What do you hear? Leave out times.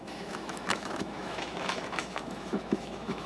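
Foil-backed sound deadening mat being handled and trimmed: quiet, irregular clicks and crinkles, with a few sharper snaps among them.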